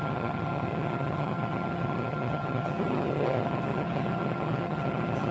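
Steady interior hum of an MTR M-train subway car standing with its doors shut, with a high steady tone and a short rising whine about two and a half seconds in. Near the end the low rumble grows as the train begins to pull away.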